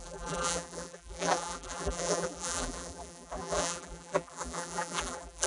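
Steel recoil spring of a chainsaw's pull starter being worked back, coil by coil, into its plastic housing by hand: faint, uneven scraping and sliding, with a few small sharp clicks.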